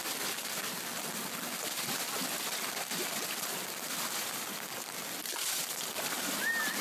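Pool water sloshing and splashing as dolphins swim, with one louder splash about five and a half seconds in and a brief chirping whistle soon after.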